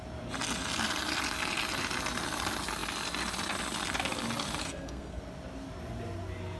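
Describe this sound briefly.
Stainless steel whipped cream dispenser spraying cream onto a shake.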